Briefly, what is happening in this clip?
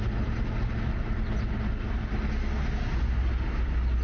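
Truck engine idling steadily, a continuous low hum.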